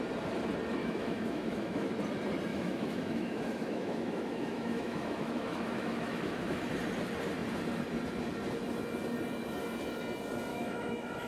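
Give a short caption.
Freight train tank cars rolling past at speed, with steady wheel and rail noise and clickety-clack over the rail joints.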